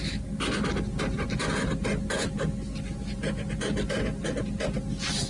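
Wooden pencil scratching faintly on paper in quick, short, irregular strokes as it draws a jagged zigzag line.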